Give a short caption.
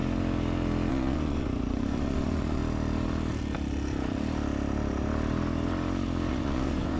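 ATV engine running while being ridden, its pitch rising and falling as the throttle is opened and eased off.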